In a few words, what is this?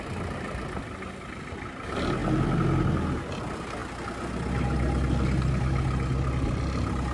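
forklift engine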